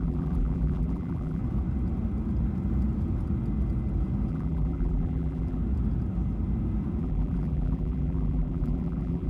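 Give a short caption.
Boeing 737-800 cabin noise: a loud, steady low rumble of the CFM56 jet engines and airflow.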